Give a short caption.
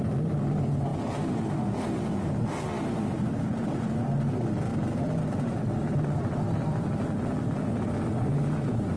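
Drag-racing motorcycle engines running loud and rough.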